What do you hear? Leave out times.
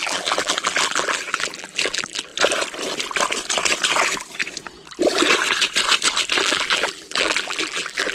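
Footsteps on the wet, pebbly edge of a lake, splashing and scraping in several stretches with short pauses between.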